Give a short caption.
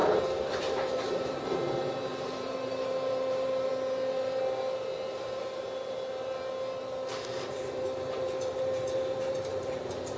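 Kone elevator cab running, with a steady hum from its drive and cab fan, scattered light clicks, and a couple of short high beeps.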